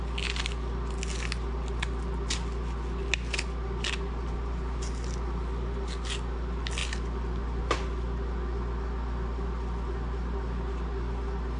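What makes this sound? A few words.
knife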